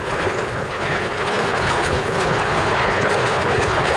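Wind buffeting the microphone over choppy water, a steady rushing noise with water lapping.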